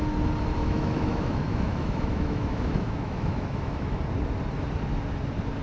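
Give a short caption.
A vehicle engine running on the road under a heavy rumble of wind and road noise.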